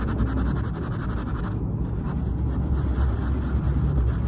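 Quick back-and-forth rubbing of a white pad on the metal ring at the base of a Louis Vuitton Speedy bag's leather handle, polishing tarnish off the hardware. The strokes pause briefly about one and a half seconds in, then go on.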